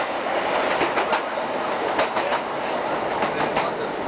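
A Class 156 Sprinter diesel multiple unit running along the line, heard from inside the carriage: a steady rushing noise with the wheels clicking sharply over the rail joints several times a second.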